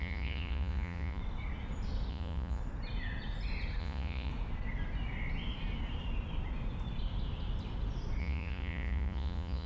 04:30 Berlin, Königsheide, Teich - pond ambience